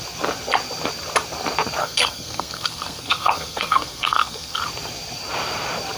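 Close-miked chewing and mouth sounds of someone eating thick lomi noodles: a scattered series of short, sharp smacks and clicks.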